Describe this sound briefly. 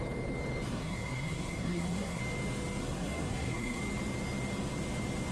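Inside the cabin of an AW101 Merlin rescue helicopter: steady turbine and rotor noise with a high gearbox whine.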